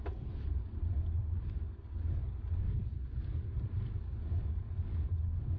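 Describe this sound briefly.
Wind rumbling across the microphone of a camera on a moving bicycle, with tyre noise on tarmac and scattered small clicks and knocks.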